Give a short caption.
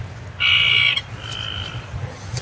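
A frog calling outdoors: two short buzzy trills.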